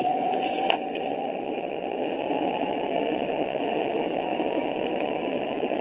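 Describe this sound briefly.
Top-loading washing machine in its spin cycle, the drum speeding up: a whining tone climbs slowly in pitch over a steady rushing hum.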